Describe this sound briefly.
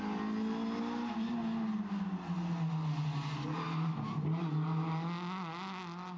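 Renault Clio rally car's engine revving hard and dropping back again and again as it is driven flat out through tight turns and gear changes, with tyre noise on the loose gravel surface.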